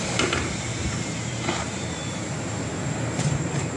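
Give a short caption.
Urad dal kachoris deep-frying in hot oil in a kadhai: a steady sizzle, with several sharp clicks of a metal slotted spoon knocking against the pan as the puffed kachoris are turned and lifted.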